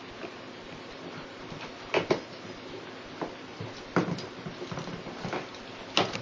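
Dogs rummaging in a clear plastic toy box: scattered sharp knocks and rattles of toys against the plastic, the loudest about one and a half, three and a half and five and a half seconds in.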